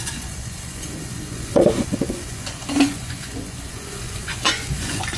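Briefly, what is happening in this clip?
Cooking in a pan: a utensil stirring and scraping over sizzling food, with several sharp knocks of metal on the pot.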